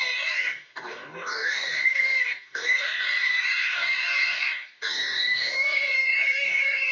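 Pig squealing loudly as it is caught and held: four long, high-pitched squeals, each a second or two long, with short breaks between them.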